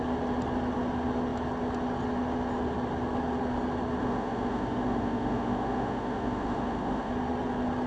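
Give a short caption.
Heavily overloaded dashcam recording of a car's steady engine and cabin drone with a whine.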